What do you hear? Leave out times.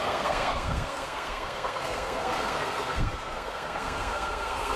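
Washington Metro (WMATA Metrorail) train pulling into a station platform and slowing down, growing louder as it arrives. Steady rail noise with a high whine from the wheels and brakes.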